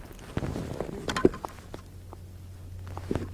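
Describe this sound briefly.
Irregular clicks and knocks from a spinning rod and reel being handled.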